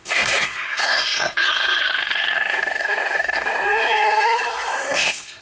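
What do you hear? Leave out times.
Small dog, a Pomeranian, making short sharp snorts.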